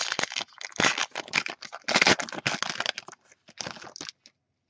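Wrapper of a trading-card pack being torn open and crumpled, a dense crinkling crackle that stops about four seconds in.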